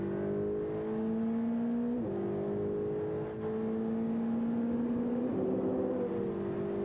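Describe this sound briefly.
Ferrari 488 GTB's twin-turbo V8 accelerating hard.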